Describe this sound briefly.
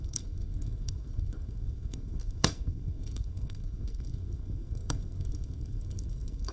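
Wood logs burning in a fireplace: irregular sharp crackles and pops over a low, steady rumble of the flames.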